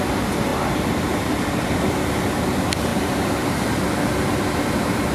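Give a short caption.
Steady cabin noise of a Boeing 767-300ER taxiing: jet engines at low power and cabin air, with a faint steady hum.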